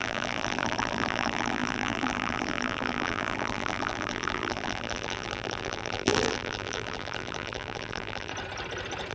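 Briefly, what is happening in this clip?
Fiat 500 Special tractor's diesel engine running steadily, heard close to the engine.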